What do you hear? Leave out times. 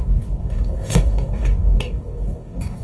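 Tarot cards being dealt one by one onto a cloth-covered table.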